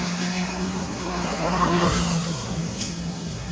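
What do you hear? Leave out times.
A motor vehicle's engine running steadily.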